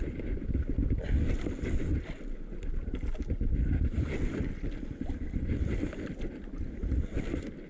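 Wind buffeting the microphone and sea water washing against an outrigger boat, with a hiss that swells about once a second.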